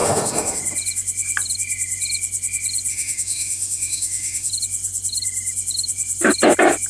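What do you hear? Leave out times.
Night insects, like crickets, chirping steadily.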